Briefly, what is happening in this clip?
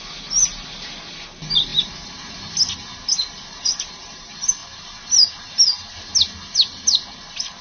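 Male crimson sunbird (sepah raja) chattering: a rapid, irregular string of short, sharp, high-pitched call notes, most of them quick downward slurs.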